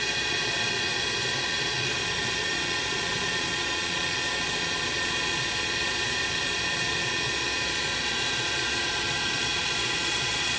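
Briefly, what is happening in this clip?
CNC milling machine running steadily, its spindle and small end mill cutting a slot along a VSR-10 airsoft cylinder, giving an even machine drone full of steady whining tones.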